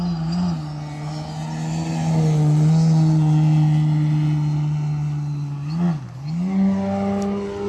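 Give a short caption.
Extreme Flight Yak 54 110" electric aerobatic RC plane flying: its Dualsky GA8000 motor and 28x12 propeller drone, rising and falling in pitch with the throttle.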